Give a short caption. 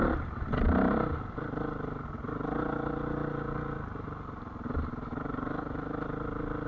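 Off-road motorcycle engine running as it rides over rough grassy ground, rising and falling in several revs.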